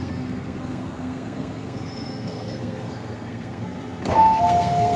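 MTR M-Train running with a steady rumble as it slows into a station. About four seconds in comes a sudden clunk as the doors release, followed by a door chime of two tones alternating high and low.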